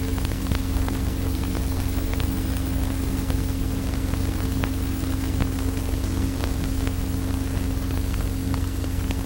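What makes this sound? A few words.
electrical hum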